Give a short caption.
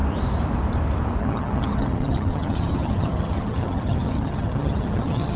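Two-stroke fuel mix (40:1 gas and oil) poured from a bottle into a string trimmer's plastic fuel tank, a steady trickle of liquid, over a low steady rumble.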